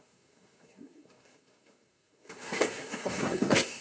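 A few faint clicks, then about two and a half seconds in, a large cardboard box rustling and scraping as it is handled and moved.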